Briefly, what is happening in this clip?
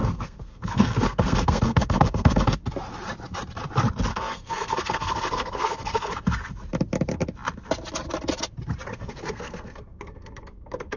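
Hands rubbing and scratching a car seat's upholstery and headrest.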